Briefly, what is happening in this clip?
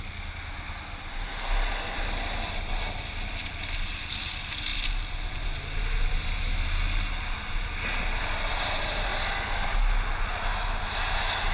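Motorcycle engine running while riding.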